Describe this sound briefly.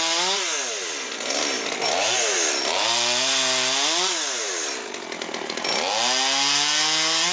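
Holzfforma G111 top-handle two-stroke chainsaw revving and cutting through maple limbs overhead in repeated bursts, the engine pitch rising and falling with each cut.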